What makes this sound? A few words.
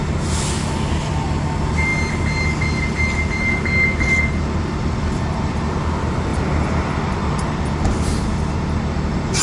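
bus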